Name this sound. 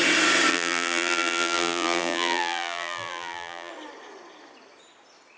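electric motor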